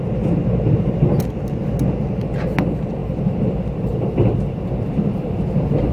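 KTX train running at speed, heard inside the passenger car: a steady low rumble of wheels and track, with a few short sharp clicks, the loudest about two and a half seconds in.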